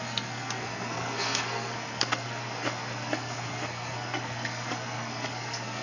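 Scattered faint clicks and taps of chopsticks against dishes while eating, over a steady low hum.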